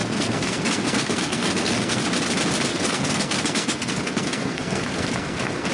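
Massed snare drums and bass drums (bombos) playing together in a dense, continuous rattle of fast strokes, a 'perkumascletà' that imitates a firecracker barrage with drums.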